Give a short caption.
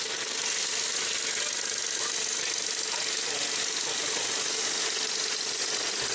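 DeVry XD 35mm film projector running steadily, its motor and film-drive mechanism pulling film through the gate with a continuous mechanical clatter and a steady hum.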